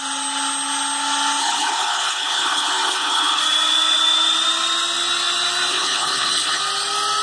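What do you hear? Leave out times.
Align T-Rex 550e electric helicopter's brushless motor and gear train spinning the rotor head with no main blades fitted, on a bench motor check. A steady whine whose pitch drifts up and down.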